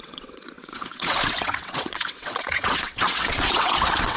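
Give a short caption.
Brown trout thrashing in a rubber landing net, splashing the water.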